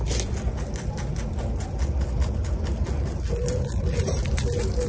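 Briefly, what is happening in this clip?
Rabbit chewing a leaf and its stem: a quick, continuous run of small crisp crunches, with a few louder rustles of the leaf, over a low steady rumble.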